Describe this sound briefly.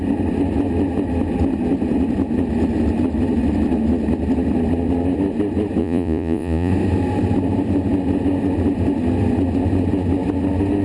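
Midget race car's engine heard on board, running steadily at a fairly low, even speed while the car trails the pace truck under caution.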